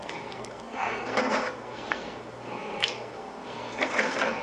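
A metal ladle scooping hot broth out of a hot pot and pouring it into a bowl: soft splashes and swishes of liquid, with a light clink of the ladle against the pot about three seconds in.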